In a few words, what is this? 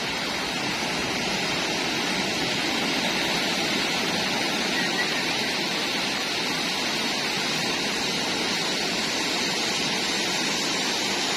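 surf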